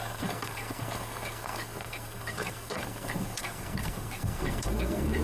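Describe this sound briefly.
Car engine and tyre noise heard from inside the cabin.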